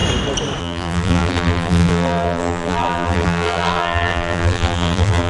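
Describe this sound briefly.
Futsal being played in a sports hall.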